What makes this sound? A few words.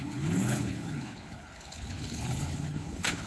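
car engine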